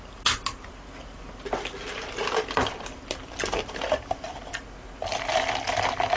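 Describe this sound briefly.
Coca-Cola poured from a can into a paper cup.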